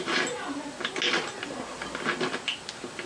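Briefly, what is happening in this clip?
Small metal hardware clinking and clicking at irregular intervals as screws are handled and fitted into the metal plate on the underside of an office chair seat.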